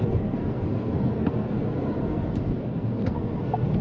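Steady road and tyre noise with a low engine hum inside the cabin of a SsangYong Torres SUV driving at about 50 km/h. A few faint clicks come through, and a light regular ticking starts near the end.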